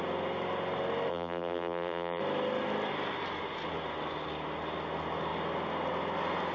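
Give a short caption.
A car's engine and road noise, heard from inside a moving car. The sound grows louder as the car pulls away and gathers speed, with the engine note climbing upward several times.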